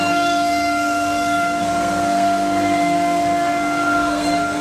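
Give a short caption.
CNC router spindle carving MDF cabinet door panels: a steady whine of several tones over the hiss of the cutter in the board. The tones shift a little in pitch and come and go as the cutter moves.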